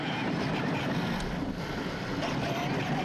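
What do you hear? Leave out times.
12-volt Fisher-Price Power Wheels Harley-Davidson ride-on motorcycle driving on asphalt: its electric drive motor and gearbox running and hard plastic wheels rolling on the pavement, a steady, unbroken noise.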